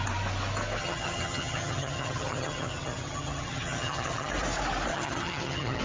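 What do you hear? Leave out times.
Mini crawler bulldozer's diesel engine running under load as it pushes soil.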